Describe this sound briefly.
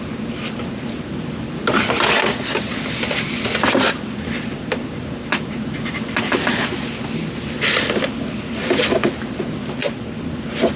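Plastic rear trim panel of a 2022 Ford Explorer's center console being handled while its power-point connectors are worked loose: scattered plastic clicks, knocks and short scrapes.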